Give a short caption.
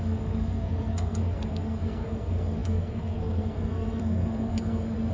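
Steady mechanical hum with a few light clinks of metal serving utensils against ceramic bowls and plates.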